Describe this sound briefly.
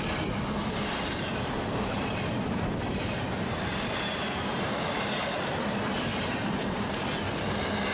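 Double-stack intermodal freight train of container well cars rolling past close by. It makes a steady, loud rumble with an even, rhythmic clatter from the passing wheelsets.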